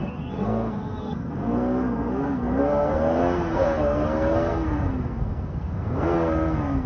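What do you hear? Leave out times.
Motorcycle engine revving up and down in several surges while riding, over steady road and wind noise.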